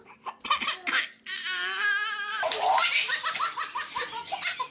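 Babies laughing: a few short giggles, a long high squeal, then a run of quick belly laughs, about four a second.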